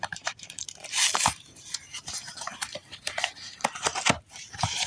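Cardboard packaging box being cut and torn open with scissors. There are short ripping tears, the loudest about a second in and another near the end, among scattered sharp clicks.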